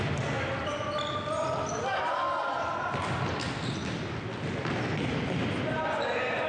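Futsal match in a sports hall: players shouting to each other, with the thuds of the ball being kicked and bouncing on the wooden floor, all echoing in the hall. The shouts come about two seconds in and again near the end.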